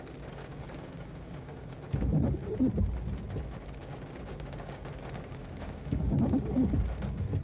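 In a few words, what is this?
windshield wiper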